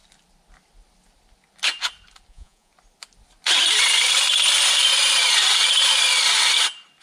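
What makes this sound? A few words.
drill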